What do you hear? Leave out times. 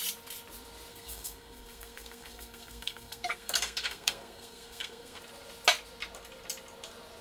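A hand screwdriver drives short wood screws through a metal motor bracket into a wooden 2x4. There are irregular clicks, short scrapes and metallic clinks of the tool, screws and bracket, with pauses between them.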